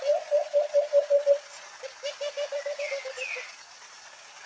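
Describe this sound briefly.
White-eared brown dove (alimokon) calling from a cage trap.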